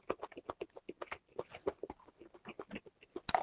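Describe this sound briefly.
Close-up crunchy chewing of crispy-coated boneless fried chicken, dense crackles and clicks of the breading breaking between the teeth.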